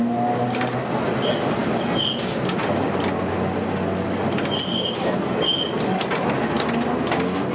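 Vintage wooden tram running along street track, heard from the driver's cab: a steady electric-motor hum with wheels clattering and clicking over the rails, and a few brief high squeaks. The motor hum rises in pitch near the end as the tram picks up speed.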